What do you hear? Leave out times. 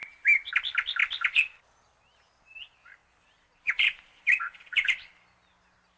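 A small songbird singing.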